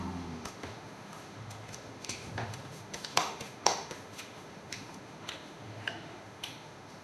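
Close-up chewing with wet mouth clicks and smacks. About three seconds in come two sharp claps half a second apart as the hands are brought together and brushed off.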